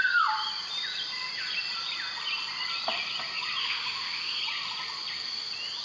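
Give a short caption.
Tropical forest morning ambience: a steady high-pitched insect drone under many short bird calls and chirps.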